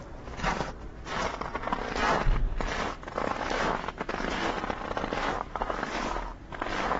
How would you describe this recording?
village Weyer, Villmar, walking around the church on frozen ground, -12°, (Sony PCM D50, Primo EM172)